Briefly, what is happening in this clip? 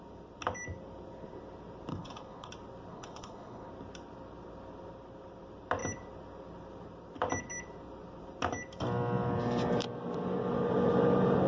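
Microwave oven control panel giving a few short beeps and button clicks as the cook time is entered.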